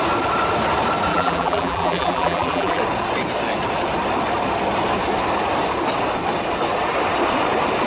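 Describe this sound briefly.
Steady running noise of a passenger train moving along the track, its wheels rumbling and clattering on the rails, heard from aboard a carriage.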